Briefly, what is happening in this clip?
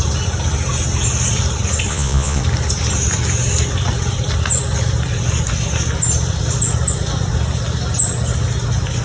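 Outdoor woodland ambience: a steady low rumble, with faint, short high chirps of small birds scattered through it.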